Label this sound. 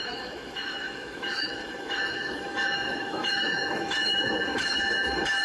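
train bell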